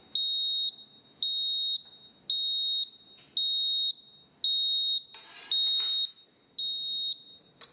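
Stack light's alarm buzzer beeping, a high steady tone of about half a second repeated about once a second, signalling that the safety light curtain is blocked. The beeping stops near the end, followed by two sharp clicks as the reset button is pressed.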